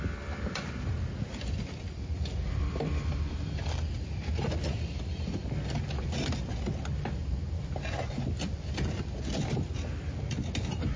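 Footsteps in rubber-soled sneakers on a clay barrel-tile roof: irregular sharp knocks and clinks of the tiles shifting underfoot, roughly one every one to two seconds, over a low rumble.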